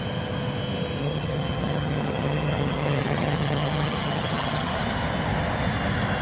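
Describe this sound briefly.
Sukhoi Su-27's twin AL-31F turbofan engines running as the jet taxis past.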